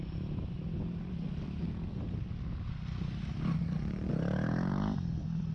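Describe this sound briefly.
Dirt bike engines revving, the pitch climbing and falling again several times as the bikes throttle up and back off.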